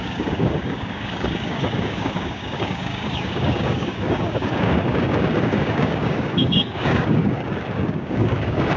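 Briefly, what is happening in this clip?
Steady rushing road and engine noise of a moving vehicle, with wind buffeting the microphone at an open window.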